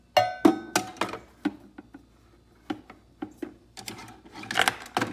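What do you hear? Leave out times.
Handling clatter of a stainless-steel travel tumbler being set on a Keurig coffee maker's drip tray and the brewer's lid being worked: a string of clicks and knocks.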